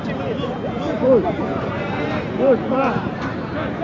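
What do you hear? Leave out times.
Indistinct voices calling and shouting on and around a football pitch, heard through the pitch-side microphones as a loose babble of separate shouts rather than a roaring crowd.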